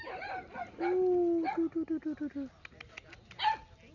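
A brindle Phu Quoc Ridgeback puppy, about two and a half months old, calling out: a rough bark, then a held whining note that breaks into a quick run of short yelps, and a sharp yip near the end. A few light clicks fall between.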